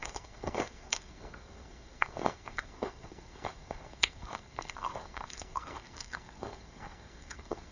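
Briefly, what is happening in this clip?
Close-up eating sounds: a mouth crunching and chewing spoonfuls of Cinnamon Toast Crunch cereal in milk, with many irregular sharp crunches.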